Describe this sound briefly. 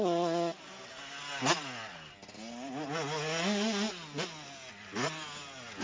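Two-stroke dirt bike engine revving in repeated bursts, its pitch wavering up and down.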